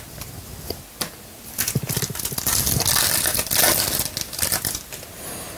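A foil-lined trading-card pack being torn open by hand, the wrapper crackling and crinkling. The tearing starts about one and a half seconds in, is loudest near the middle and dies away about a second before the end.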